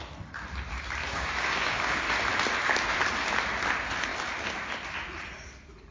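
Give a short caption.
Theatre audience applauding.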